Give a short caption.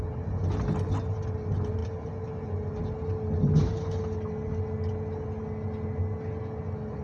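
John Deere 1910G forwarder running, heard from inside its cab.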